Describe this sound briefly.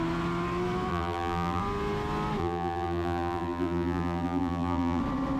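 Dwarf race car's engine running hard on an oval track.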